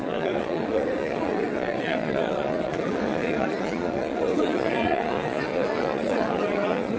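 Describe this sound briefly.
Crowd chatter: many voices talking over one another at a steady level, with no single voice standing out.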